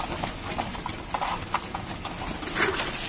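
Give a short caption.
Racing pigeons in wire breeder cages stirring and flapping their wings, a string of short irregular flutters and scuffles, with some cooing.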